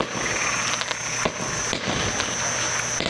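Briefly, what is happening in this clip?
Low-noise girândola fireworks battery of 20 mm tubes firing: about ten soft, sharp pops at irregular intervals.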